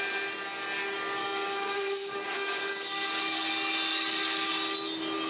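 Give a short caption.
ShopBot Desktop CNC router spindle running with a steady, high whine while its bit carves letters into a white oak sign, with a rushing hiss under it.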